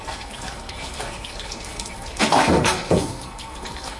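Used engine oil dripping and trickling from the Honda Civic's sump drain hole into a drain pan as the oil drains out. A brief louder noise comes in two parts a little past halfway.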